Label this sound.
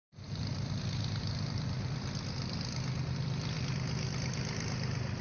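aircraft engine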